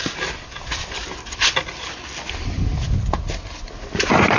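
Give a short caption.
Rough scraping or rubbing strokes.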